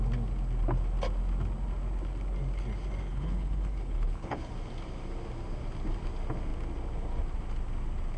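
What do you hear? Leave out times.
Car engine and road noise heard from inside the cabin, a deep rumble that swells as the car pulls away and speeds up several times on the wet road. Scattered sharp clicks run over it.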